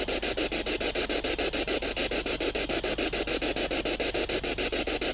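Ghost box (spirit box radio scanner) sweeping through radio stations: a steady hiss of static chopped into rapid, even pulses, about seven a second.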